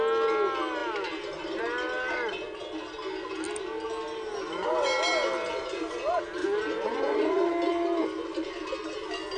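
Cattle mooing: several long calls that rise and fall in pitch, over the steady ringing of livestock bells.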